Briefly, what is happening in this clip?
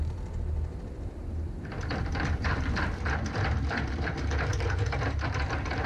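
A low steady engine rumble.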